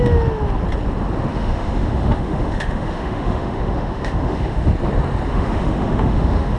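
Wind buffeting the microphone and water rushing and splashing along the hull of a 28 ft Pearson Triton sloop sailing heeled at speed, a steady loud rush.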